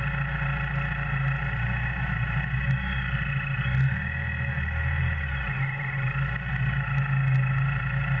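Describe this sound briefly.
Kawasaki W800's air-cooled parallel-twin engine running steadily at low speed as the bike rolls slowly through traffic.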